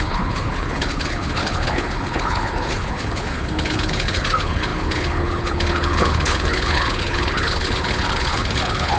New Taipei City - Sound waving bamboo
Sound waving bamboo, In the Park, Distant sound of school, Zoom H4n+ Soundman OKM II